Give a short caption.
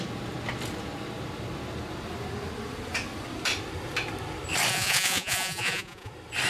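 A few light metal clinks of tools and hardware being handled.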